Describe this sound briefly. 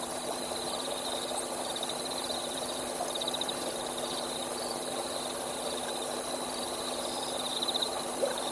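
Steady night chorus of frogs and insects, with high chirping that repeats throughout over a constant low drone.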